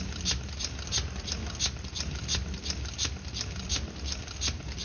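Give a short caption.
Lego Technic pneumatic air engine running on compressed air.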